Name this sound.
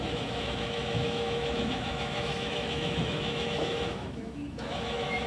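robot motor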